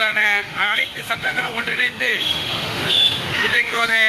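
A man speaking in Tamil without pause, addressing a press gathering, with faint traffic noise behind.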